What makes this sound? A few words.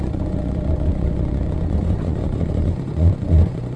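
kart engine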